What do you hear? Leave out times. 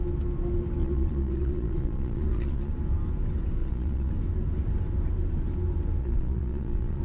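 Cabin noise of a Boeing 787-9 airliner on the ground after landing: a steady low rumble.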